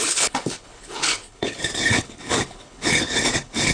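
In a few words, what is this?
trowel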